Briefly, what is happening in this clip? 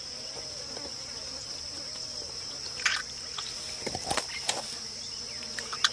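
Steady high-pitched drone of rainforest insects, with scattered sharp cracks and crunches as a jaguar bites through a turtle's shell.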